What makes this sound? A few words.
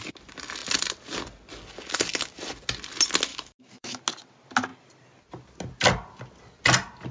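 slime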